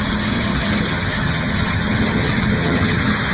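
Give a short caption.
OO gauge model train running along garden track.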